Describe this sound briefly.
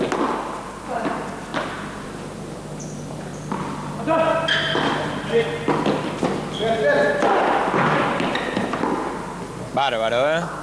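Padel rally: solid padel paddles strike the ball, and the ball bounces off the court and glass walls in a run of sharp knocks at irregular intervals.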